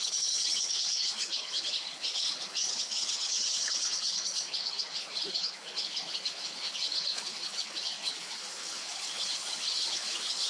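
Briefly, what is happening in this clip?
Barn swallows twittering: a faint, fast, continuous run of short high chirps and warbles.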